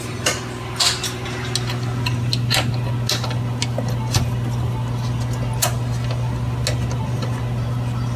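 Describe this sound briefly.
Scattered sharp metal clicks and taps from a wrench and brake-line fittings as steel braided brake lines are connected.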